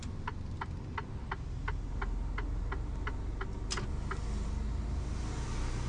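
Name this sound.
turn signal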